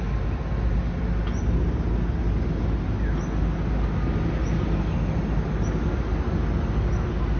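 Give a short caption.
Distant heavy construction machinery, an excavator among it, running as a steady low rumble with an engine hum.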